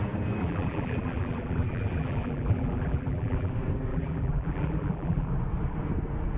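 Twin-engine jet airliner climbing away overhead just after takeoff: a steady engine rumble with a faint whine that falls slowly in pitch as it recedes.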